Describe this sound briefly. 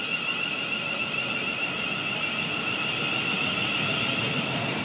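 ScotRail passenger train moving along the platform and pulling away, its wheels rumbling on the rails.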